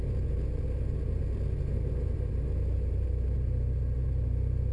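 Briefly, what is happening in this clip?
Piston engine of a Robin light aircraft at low taxi power, heard inside the cabin as a steady low drone.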